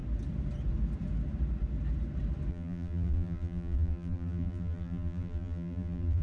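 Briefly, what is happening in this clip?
Steady low rumble of a Boeing 737-800 rolling on the ground after landing, heard from inside the cabin: tyre and landing-gear rumble under the sound of its CFM56-7B engines, with a faint steady hum above it.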